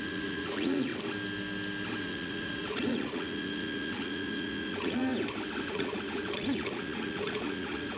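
3D printer's stepper motors whining at several steady pitches as the print head moves, with a few short sweeps up and down in pitch as the moves change speed.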